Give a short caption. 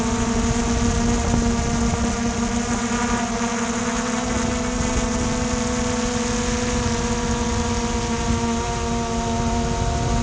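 Small camera drone's electric motors and propellers humming at a steady, slightly drifting pitch.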